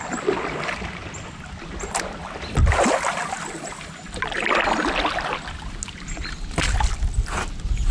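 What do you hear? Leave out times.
Kayak paddling on a river: the paddle swishes and splashes in the water.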